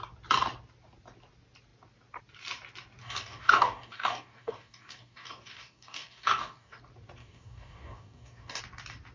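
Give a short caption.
Two-week-old dachshund puppies making faint squeaks and wet mouth-smacking noises in short, scattered bursts, some squeaks dropping in pitch.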